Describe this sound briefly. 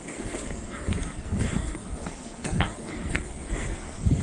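Footsteps on a wet gravel road: quiet, irregular crunches and thumps.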